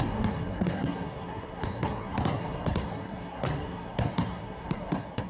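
Fireworks going off: a run of irregularly spaced sharp bangs over a steady crackle, the whole fading away toward the end.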